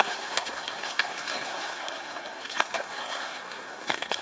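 Feet wading and splashing in shallow river water over stones, with the river running steadily and scattered sharp clicks and knocks.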